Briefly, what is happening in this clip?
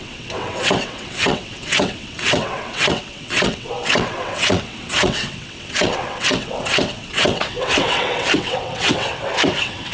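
Steel cleaver chopping blanched green vegetables on a wooden tree-trunk chopping block.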